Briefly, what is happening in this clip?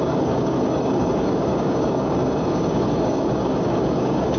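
Cabin noise of an Embraer ERJ-145 in flight: the steady roar of its rear-mounted Rolls-Royce AE3007 turbofans.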